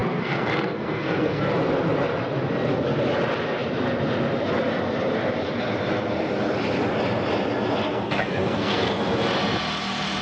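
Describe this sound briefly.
Jet engines of a Boeing 737 at takeoff power as it climbs away, loud and steady.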